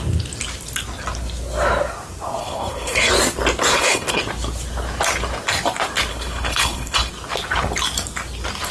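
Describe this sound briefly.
Close-miked eating: wet chewing and sipping of dumpling rice-cake soup from a spoon, full of small clicks and smacks, with a few longer slurps.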